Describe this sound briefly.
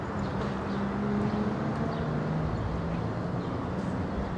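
Footsteps on open metal stair treads over steady traffic noise.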